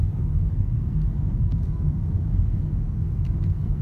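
Car cabin noise while driving slowly down a wet hill road: a steady low rumble of engine and tyres, with a few faint ticks.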